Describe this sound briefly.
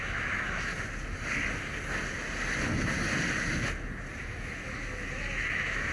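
Steady hiss of water spraying from a fire hose nozzle onto a burning house.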